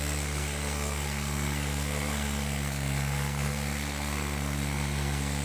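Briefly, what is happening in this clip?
Tractor engine running loud and steady under load.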